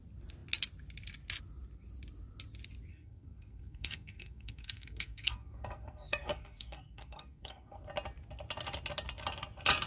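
Short metallic clinks and rattles, in several brief clusters, of a steel chain flail's welded links knocking together and against the crusher's metal housing as its nut is turned onto the grinder spindle by hand.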